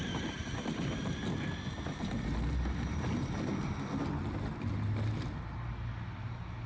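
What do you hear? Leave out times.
Whine of an SC10 4x4 RC truck's Castle brushless electric motor as it tows a loaded wagon away.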